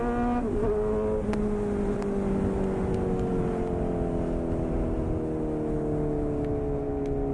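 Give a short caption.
Kawasaki Z900's inline-four engine through an Arrow full-system exhaust at speed, with low road and wind noise underneath.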